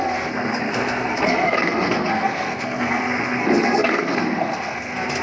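Metal machining noise: a boring bar turning inside a large steel bore, a steady grinding din with a few sharp clinks.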